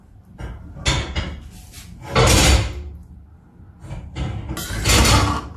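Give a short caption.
A spatula scraping thick carrot halwa across an iron kadhai and scooping it into a steel container: about three scraping strokes.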